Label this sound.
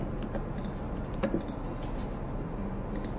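computer mouse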